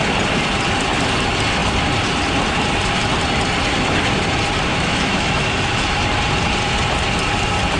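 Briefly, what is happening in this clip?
Hay wagon rattling as it is towed across a field behind a New Holland 570 small square baler, with the baler and the Case IH Maxxum 5140 diesel tractor running at working speed. A steady, loud mechanical clatter throughout.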